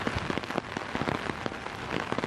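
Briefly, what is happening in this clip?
Heavy rain falling with a dense, steady patter.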